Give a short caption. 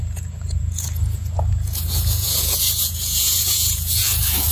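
A macaque biting and chewing corn close to the microphone.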